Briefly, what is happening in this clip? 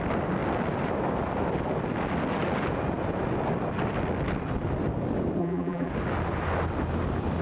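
Wind rushing over the microphone of a camera on a moving touring motorcycle, over the motorcycle's engine running at road speed.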